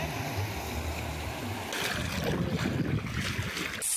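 Rushing floodwater with wind rumbling on the microphone. The sound changes abruptly about two seconds in and again near the end.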